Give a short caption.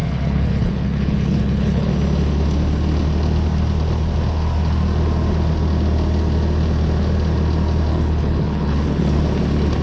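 ATV engine and drivetrain running steadily while driving along a gravel trail: a loud, even low drone with rumbling noise over it, holding the same speed throughout.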